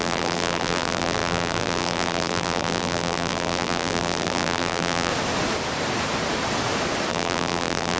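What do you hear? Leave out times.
Fast-flowing Fitzroy River floodwater rushing, a steady, even noise of turbulent water.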